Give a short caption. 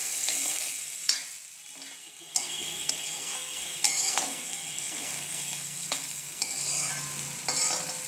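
A metal spoon stirring and scraping potato pieces frying in a kadai, with irregular clicks of the spoon against the pan over a steady sizzle of hot oil.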